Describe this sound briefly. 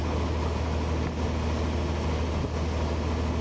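Large sawmill band saw running with a steady low hum that does not change, while a wide wooden slab is sawn on the carriage.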